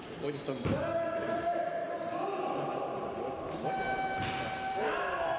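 Sounds of an indoor basketball game in an echoing gymnasium: a ball dribbling on the gym floor, sneakers squeaking as players cut and stop, and players calling out to each other.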